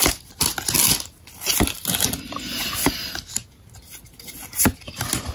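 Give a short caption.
Trading cards being slid one at a time from the front of a stack to the back: a series of short card snaps and rustles at an uneven pace.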